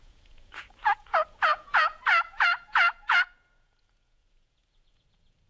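Turkey hunter's crow locator call, blown in a rapid series of about nine sharp, downward-sweeping caws at about three a second, then stopping. It is meant to provoke a shock gobble from turkeys out of sight.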